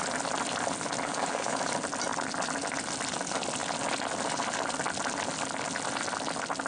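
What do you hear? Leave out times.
Hotpot broth bubbling at a steady boil, with many small pops and spatters.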